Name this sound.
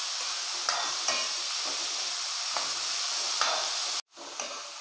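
frying onions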